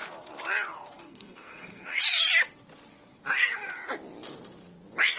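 Domestic cat yowling in short outbursts, about six of them, the loudest near the middle, while play-fighting with a puppy.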